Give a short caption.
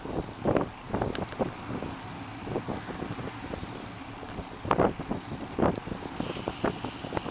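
Bicycle riding along a paved cycle path, heard from a camera mounted on the bike: continuous tyre and wind noise with frequent small knocks and rattles as the bike jolts over the surface.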